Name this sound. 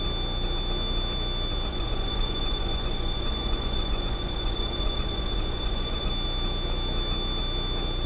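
aircraft engine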